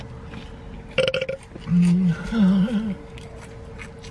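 A man belches loudly, a long low burp in two parts about one and a half seconds in, soon after taking a drink from a cup.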